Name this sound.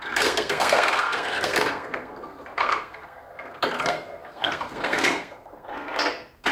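marbles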